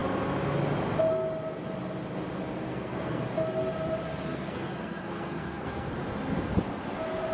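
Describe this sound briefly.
An NJ Transit ALP-45DP locomotive runs close by on diesel power, its engine running steadily as it pulls out with its train rumbling past.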